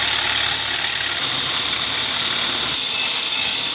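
Electric hand blender with a wire whisk attachment running steadily, a whir with a high whine, as it whips egg whites in a stainless steel bowl into a meringue.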